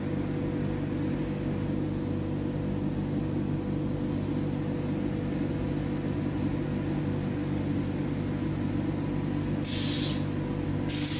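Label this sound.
packing machine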